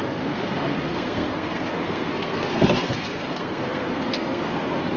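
Steady rushing noise of choppy river water lapping and splashing against a fishing boat's hull, with wind; a single louder thump about three seconds in.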